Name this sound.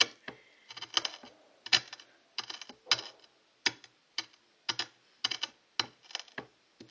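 tapping handle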